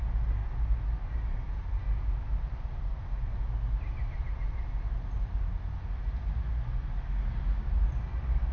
all the mornings of the ... - aug 3 2013 saturday 08:00